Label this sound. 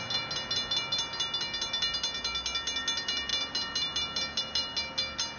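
crossing bell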